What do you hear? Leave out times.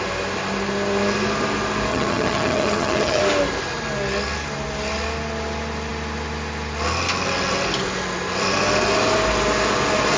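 Caterpillar D6K crawler dozer's diesel engine working under load.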